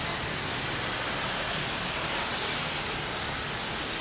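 Road traffic: motor scooters and small minibuses passing close by, a steady mix of engine and tyre noise.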